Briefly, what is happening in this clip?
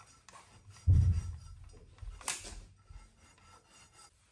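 Gloved hands rubbing and scraping at a water pipe fitting in irregular strokes.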